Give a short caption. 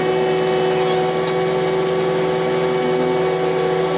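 Cat 289D3 compact track loader's diesel engine and hydraulics running steadily at working speed, heard from inside the cab, with a steady whine over the engine drone as the machine grades dirt with its dozer blade.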